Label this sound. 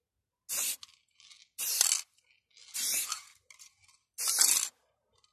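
spray paint can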